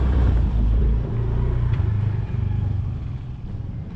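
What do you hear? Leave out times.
Bus in motion heard from inside the cabin: a steady low rumble of engine and road noise.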